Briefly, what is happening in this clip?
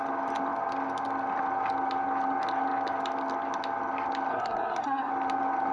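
Twin-shaft shredder running with a steady whine from its motor and gearing, its toothed cutters turning, with many irregular clicks and ticks.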